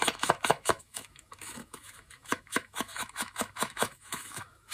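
Ink blending tool brushed and dabbed over the edges of paper: a run of short, scratchy strokes, about three a second, with light paper rustling.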